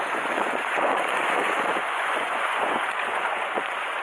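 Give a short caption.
Sea water washing and splashing against a rocky shore: a steady rush with many small splashes.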